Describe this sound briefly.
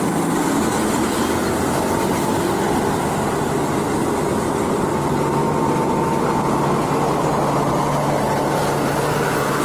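Heavy diesel truck engines pulling under load up an incline.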